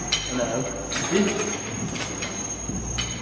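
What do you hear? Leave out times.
Low electrical hum from guitar amplifiers left on between songs, with scattered clicks and knocks as guitar cables and pedals are handled. A thin, steady high whine runs underneath.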